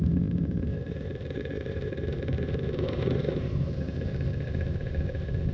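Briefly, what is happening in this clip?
Motorcycle engine running at low speed close to the microphone.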